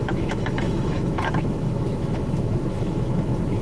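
Steady low rumble of a car with its engine running, heard inside the cabin, with a few faint clicks and a short sip through a straw about one and a half seconds in.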